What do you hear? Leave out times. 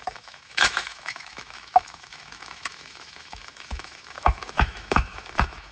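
Firewood being chopped.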